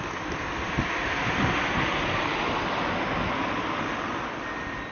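Cars driving across a level crossing, with wind buffeting the microphone; a single thump about a second in. The sound fades out near the end.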